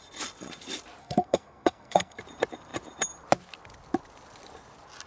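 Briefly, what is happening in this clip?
A chisel being hammered into a wooden log with a metal hammer.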